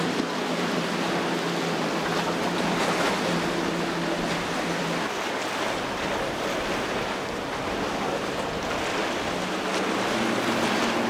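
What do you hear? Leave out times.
Outboard motors of center-console boats running at speed, a steady engine hum under the rush of wind and splashing, choppy water.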